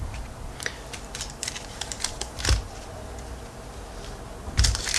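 Baseball trading cards handled on a tabletop: faint light clicks and flicks as cards are picked up and set down, a scattered run about a second in and a denser cluster near the end.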